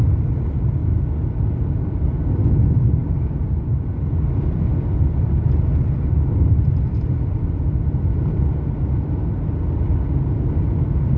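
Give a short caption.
Cabin noise of a VW Transporter T6 with the 102 hp 2.0 TDI four-cylinder diesel, cruising on cruise control at about 80 km/h in fifth gear, just under 2,000 rpm. It is a steady, even low drone with no change in pitch or level.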